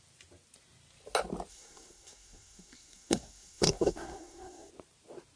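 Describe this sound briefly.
Handling noises: a few sharp knocks and clicks spread through, with light rustling between them, as objects are picked up and set down.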